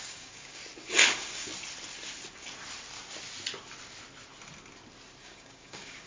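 A man blowing his nose once into a paper napkin about half a second in, a short loud blast of breath. Faint rustling and small ticks of the napkin follow.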